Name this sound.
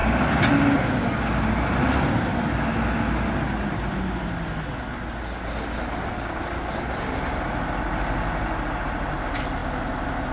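truck engine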